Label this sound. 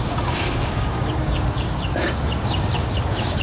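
bird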